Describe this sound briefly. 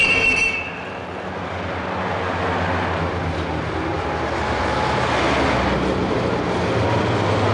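Steady city street traffic noise with a car horn.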